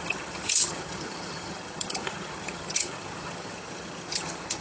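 Self-adjusting wire stripper clamping and snapping shut on insulated wire, stripping the insulation: one sharp click about a second in, then a few fainter clicks later.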